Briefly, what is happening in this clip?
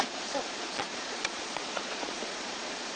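A basketball hitting the backboard and rim and bouncing on the ground: about fifteen sharp knocks at uneven intervals.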